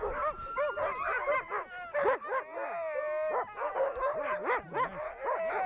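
Many harnessed sled dogs barking, yipping, whining and howling at once, with calls overlapping throughout: the excited din of a dog team being hooked up and eager to run.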